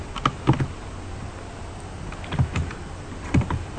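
Computer keyboard keystrokes typing in two short bursts, with a pause of about a second and a half between them.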